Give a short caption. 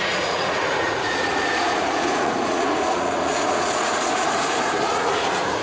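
Boeing 737-400's CFM56-3 turbofan engines on final approach, passing low overhead with the gear down.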